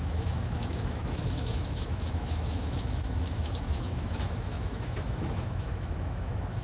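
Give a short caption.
Garden hose spraying water onto a wooden deck.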